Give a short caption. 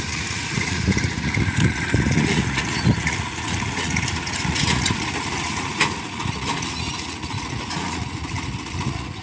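Diesel engine of a farm tractor running under load as it pulls a loaded trailer.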